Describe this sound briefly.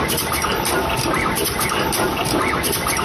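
Automatic wire crimping and twisting machine running: rapid, uneven clicking and tapping from its mechanism, over a steady tone.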